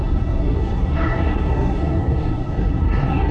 Brussels, Place Brugmann - ND de lAnnonciation, funeral bells.
SD-702, Rode NT4
Ixelles, Belgium, 1 June 2011